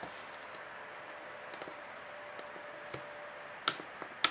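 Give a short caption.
Scattered sharp clicks and light taps as a knife blade and fingers pry and press at the bezel of a Samsung Galaxy Tab 3 tablet. A few louder clicks stand out.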